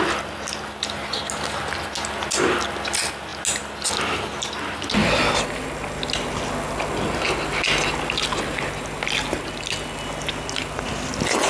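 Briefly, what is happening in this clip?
Close-miked chewing, biting and wet mouth sounds of a person eating rice and fish curry by hand, with a few louder bites. A faint steady hum sits underneath.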